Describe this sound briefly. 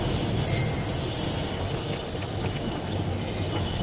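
Road noise heard inside a moving car: a steady low engine and tyre rumble on a wet road.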